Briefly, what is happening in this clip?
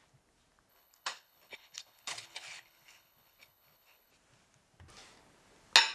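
Paper takeaway bag rustling and crinkling as a food delivery is unpacked.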